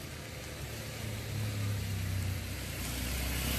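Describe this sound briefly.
A motor vehicle passes by on the street.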